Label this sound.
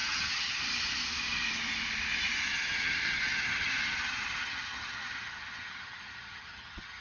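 train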